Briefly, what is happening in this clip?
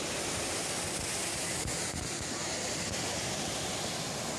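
Steady rushing wash of ocean surf against rocks.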